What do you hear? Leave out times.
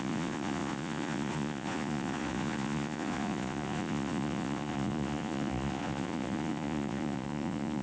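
Tractor diesel engine running steadily under load while the tractor drags a levelling board through a flooded rice paddy on steel cage wheels.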